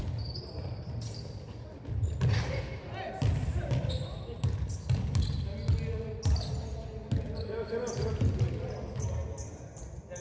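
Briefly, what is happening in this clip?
Basketball bouncing on a hardwood gym floor during a pickup game, a series of sharp, irregular knocks, with players' voices calling out in a large, echoing gym.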